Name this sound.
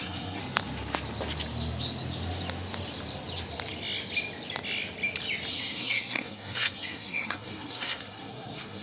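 birds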